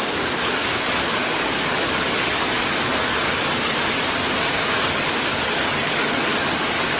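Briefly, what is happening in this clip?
Plastic colour-sorting machine running: a loud, steady rushing hiss with no distinct knocks or tones.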